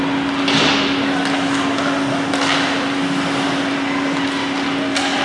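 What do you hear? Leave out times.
A steady mechanical hum with a few scattered knocks and clicks.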